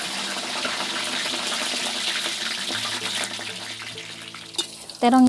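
Eggplant pieces deep-frying in hot oil in a wok, with a steady sizzle that dies down over the last couple of seconds.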